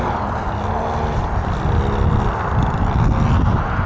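Engine of a giant-scale Hanger 9 P-47 radio-control model running as the plane makes a low pass, its note falling in pitch as it goes by. Wind buffets the microphone throughout, with the strongest gusts a little after three seconds in.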